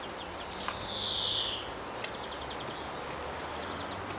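Birds chirping in short high calls, with one longer falling whistle about a second in, over a faint low background hum.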